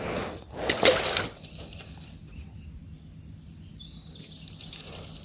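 A splash about half a second in as a released crappie is dropped back into the lake. Then a bird sings a run of short high notes, each falling in pitch.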